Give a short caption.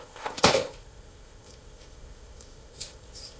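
Small hardware being handled.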